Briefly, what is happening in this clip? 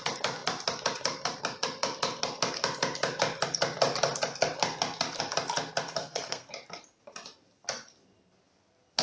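A fork beating eggs and milk in a plastic container.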